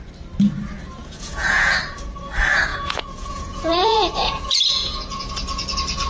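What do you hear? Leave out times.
Small parakeet calling: a few short chirps.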